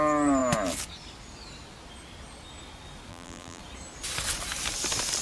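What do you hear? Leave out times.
Rural ambience.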